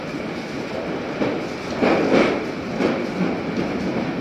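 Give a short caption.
Inside a London Underground S8 Stock carriage running in a tunnel: a steady rumble of wheels on rail with a faint steady whine.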